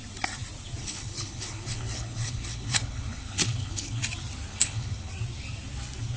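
Scattered light clicks and taps as a plastic bottle and small hand tools are handled and set down on a plastic sheet, over a low steady rumble.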